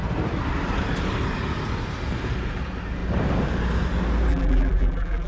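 Roadside traffic noise, with vehicles passing on the road; a heavier low rumble swells up about four seconds in as a vehicle goes by.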